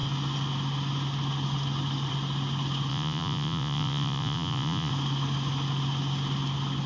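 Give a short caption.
Combine harvester with a straw-making (toori) attachment running steadily under load as it cuts wheat, with a deep steady engine hum and a constant whir of the cutting and threshing gear.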